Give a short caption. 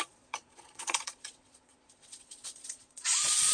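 Scattered knocks and clatters of a steel pipe and tools being handled on a workbench.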